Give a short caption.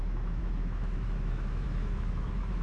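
Street traffic heard from a car-mounted camera at a standstill: a steady low rumble with wind on the microphone.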